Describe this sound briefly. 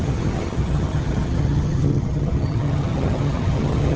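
Ocean surf breaking and washing up the beach, with wind buffeting the microphone.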